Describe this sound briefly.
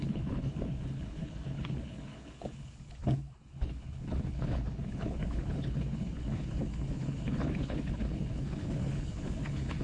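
Mountain bike riding along a dirt forest trail: wind buffeting the camera microphone and tyres rumbling over the ground, with scattered clicks and knocks from the bike over bumps.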